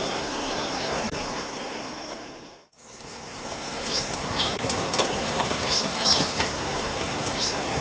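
Steady background hiss with a high, steady insect drone fades out about two and a half seconds in. It fades back in with wild birds chirping: many short, high calls scattered over the hiss.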